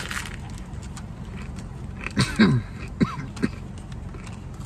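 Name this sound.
chewing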